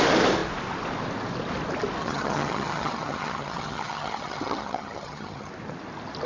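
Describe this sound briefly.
Humpback whale blowing at the surface.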